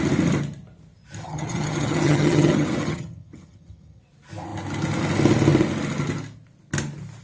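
Sewing machine stitching in three short runs with pauses between, topstitching a patch pocket onto a capri's front panel. A single sharp click comes near the end.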